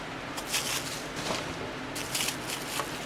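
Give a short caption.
Hands handling model engine kit parts and their packing: short rustles of foam and plastic wrap and light clicks.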